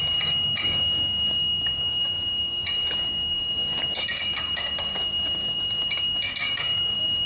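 Satellite finder meter whistling a steady, unbroken high tone that reports the signal while the dish bracket bolts are tightened. Over it, a spanner clicks and clinks on the metal bracket and bolts in irregular bursts, with the sharpest clink near the end.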